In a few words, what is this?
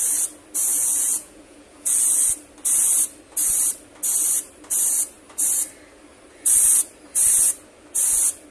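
airbrush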